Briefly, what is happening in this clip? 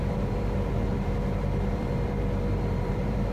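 Helicopter in cruise flight: a steady drone of rotor and engine with a constant whine over it.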